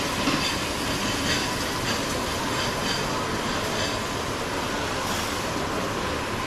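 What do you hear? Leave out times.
Steady din of a busy buffet restaurant: a constant loud rumbling hum with scattered light clinks of crockery and cutlery.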